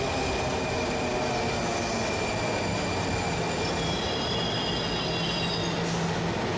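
Washington Metro subway train rolling along the platform and slowing, with a dense rumble, a high squeal from the wheels, and whining tones that fall slowly in pitch. About two and a half seconds in, new high squeal tones and a low hum join in.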